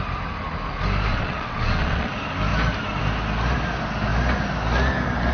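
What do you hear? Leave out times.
Wheel loader's diesel engine working under load.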